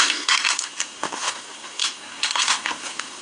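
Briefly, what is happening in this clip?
Sharp metallic clicks and light clatter, some single and some in quick runs, as the bar nut of a small cordless mini chainsaw is tightened with a small socket wrench to tension the chain.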